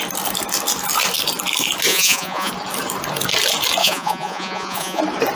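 Hands handling a fiber optic drop cable and its connectors: a short rustle at the start, a few small clicks, and another brief rustle about three and a half seconds in.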